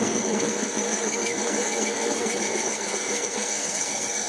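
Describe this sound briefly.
Mini lathe running while a 15/64-inch drill bit fed from the tailstock bores out a part held in the three-jaw chuck: a steady machine sound.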